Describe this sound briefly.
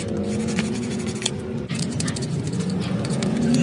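Scrubbing and scratching by hand on an LS engine block deck, in quick irregular strokes, over a steady low hum.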